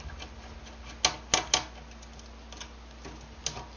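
Small sharp clicks of a magnetic screwdriver and tiny screws against the plastic screen bezel of a Lenovo V570 laptop as the screws are taken out: three close together about a second in, a few lighter ticks, and one more near the end.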